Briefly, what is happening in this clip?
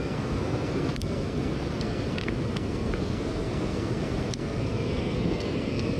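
Steady rush of whitewater spilling over a low-head dam on a river, heavy and deep in tone.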